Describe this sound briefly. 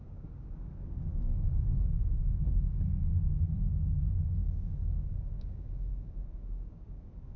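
Low vehicle rumble heard from inside a car's cabin.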